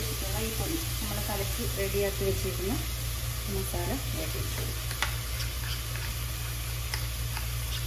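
Onion, tomato and green chilli frying in oil in a clay pot, with a steady sizzle. A spoon scrapes and clicks a few times as masala paste is scooped from a bowl into the pot.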